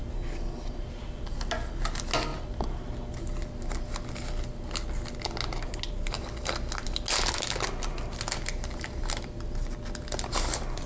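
Wax-paper wrapper of a 1990 Score baseball card pack being snipped with scissors and peeled open, crinkling, with one sudden loud crackle about seven seconds in.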